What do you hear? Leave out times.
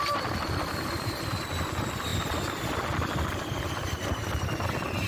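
Test Track ride vehicle running at speed on its outdoor loop, with a steady rush of wind and rumble against the open car. A high whine falls slowly in pitch throughout as the car eases off.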